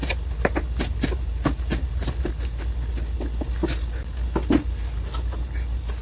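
Kitchen knife chopping fresh coriander leaves on a plastic cutting board: quick, irregular taps, a few a second.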